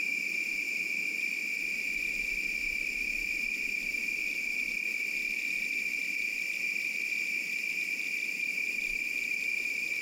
Nelson Dewey State Park - Evening chirps and trains
recorded at cart-in campsite D on my Olympus LS-10S